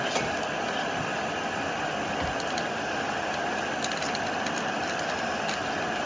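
Planet X Jobsworth X2 integrated canister stove's gas burner running steadily under its pot of water, a continuous even hiss, with a few faint ticks here and there.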